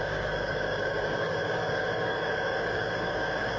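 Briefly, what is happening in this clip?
Cessna 172's piston engine and propeller droning steadily, heard from inside the cockpit.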